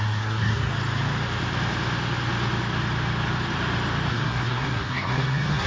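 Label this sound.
vehicle engine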